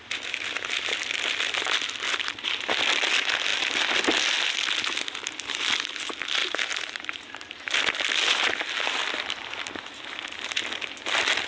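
Plastic courier pouch crinkling and rustling as it is handled close to the microphone, irregular and full of small crackles, starting about half a second in.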